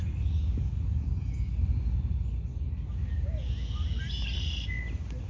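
Outdoor pond ambience: a steady low rumble with faint, scattered bird chirps, and a brief burst of birdsong about four seconds in.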